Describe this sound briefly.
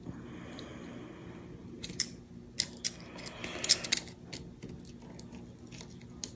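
Hobby-knife blade picking and scraping at vinyl wrap around the small door of a rifle's plastic pistol grip: scattered faint clicks and scratches, with a few sharper ticks, over a low steady hum.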